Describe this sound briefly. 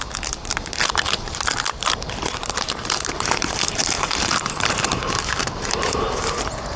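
Foil wrapper of a retail trading-card pack crinkling and tearing as it is ripped open by hand.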